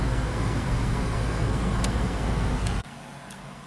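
Cabin noise of a Chevrolet Vectra GLS on the move: a steady low engine and road rumble. About three seconds in it drops suddenly to a much quieter steady hum.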